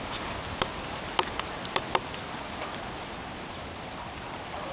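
Four sharp clicks or knocks in the first half over steady outdoor background noise, the last two close together.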